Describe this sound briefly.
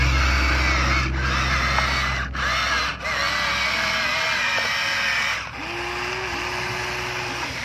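Huina remote-control toy excavator's small electric motors whirring in short stop-start runs as the arm, boom and tracks move, the whine stepping up and down in pitch.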